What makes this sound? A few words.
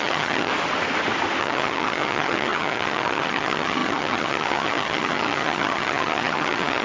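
stream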